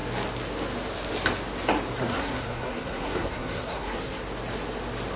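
Wooden spatula stirring cluster beans poriyal in a non-stick kadai: a steady low frying hiss with soft scraping, and a few light knocks of the spatula against the pan, the sharpest about one and one and a half seconds in.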